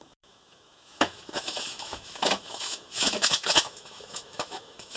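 Crinkling and rustling of a ration's plastic packets being handled, starting about a second in as a run of irregular crisp crackles.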